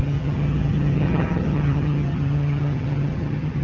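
A small plane's engine running steadily, a constant drone, as the plane flies into a headwind strong enough to hold it still over the ground.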